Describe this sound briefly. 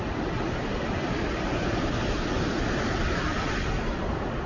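Sea waves breaking and washing up the beach, with wind buffeting the microphone.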